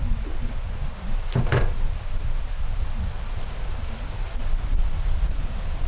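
Wind buffeting the microphone: a steady hiss over a gusty low rumble, with one short, sharp crackle about one and a half seconds in.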